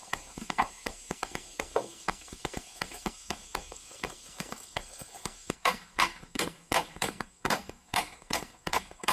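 Hammer driving nails into a wooden door jamb: a run of sharp knocks, faint at first, then louder and regular at about three a second from about five and a half seconds in.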